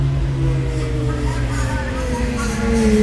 Scarborough District, UK - Motorcycle Road Racing 2016 ... Gold Cup ...
600 cc odds practice ... Mere Hairpin ... Oliver's Mount ... Scarborough ... open lavalier mics clipped to baseball cap ...